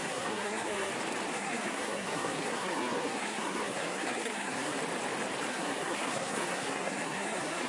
Gurgling rapids in a moderate size river